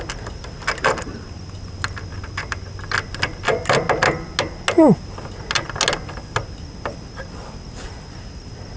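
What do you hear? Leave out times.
Small metallic clicks and taps of hands working a brake light switch and its pedal spring on the underside of a Ford 3000 tractor, coming irregularly in short clusters.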